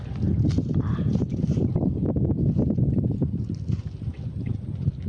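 Wind buffeting the microphone on an open boat: a loud, uneven low rumble throughout, with scattered faint clicks and rustles of handling.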